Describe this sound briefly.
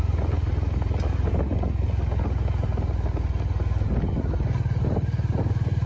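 Motorcycle engine running steadily while riding along at a constant pace, with wind rushing over the microphone.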